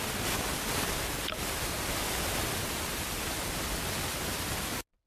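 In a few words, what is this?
noise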